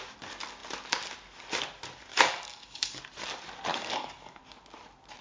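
Packaging rustling and crinkling as a package is opened by hand, with irregular clicks and one louder click about two and a half seconds in.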